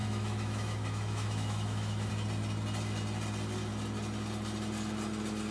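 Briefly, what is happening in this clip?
Vibratory plate compactor running steadily as it is walked over a wet sand bed: an even, loud engine hum with slight rises and dips in level.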